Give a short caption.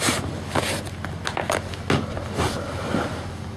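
Plastic shrink-wrap on a boxed firework cake crinkling and rustling as the box is handled and turned over: a run of short, irregular rustles and clicks, ending with two sharp clicks.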